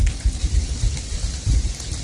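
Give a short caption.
Light rain.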